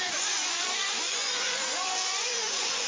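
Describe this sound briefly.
Several radio-controlled truggies racing around a dirt track. Their small engines rev up and down at the same time, so several pitches glide and cross over one another without a break.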